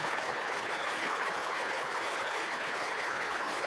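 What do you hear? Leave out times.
Rally crowd applauding steadily.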